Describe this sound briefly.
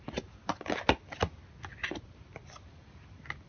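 Tarot and oracle cards being turned over and laid out one by one on a cloth-covered table: an irregular scatter of soft taps, flicks and slides as the cards are handled and placed.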